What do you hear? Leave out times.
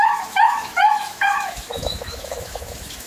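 Water running steadily.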